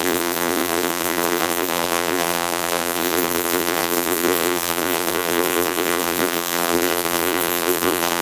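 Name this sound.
handwriting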